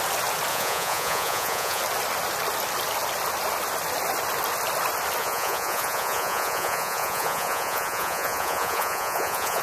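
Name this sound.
creek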